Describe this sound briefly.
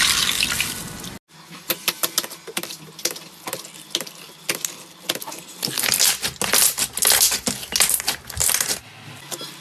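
Hands squeezing and kneading slime.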